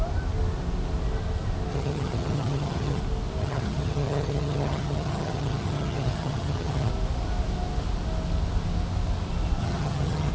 Tempelhofer Feld, Berlin, Deutschland - summer afternoon ambience
at the poplar trees, summer Sunday afternoon ambience with wind and lots of human activity in a distance
(Sony PCM D50, Primo EM172)